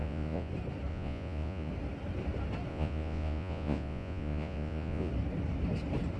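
Passenger coach of a train running at speed: a steady rumble with the wheels clicking over the track a few times at uneven intervals.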